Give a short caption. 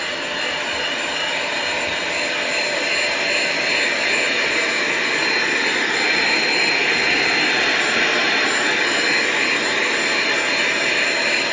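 Handheld vacuum cleaner running steadily.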